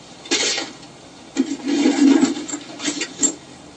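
Rummaging through plastic paint cases: a short rustle about half a second in, then a longer stretch of rustling with small knocks and clicks as cases are handled.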